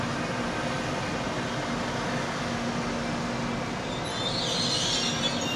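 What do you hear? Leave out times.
Trenitalia D.445 diesel locomotive passing with an E.464 electric locomotive in tow: the diesel engine's steady drone under a loud hiss of wheel and rail noise, with wheel squeal.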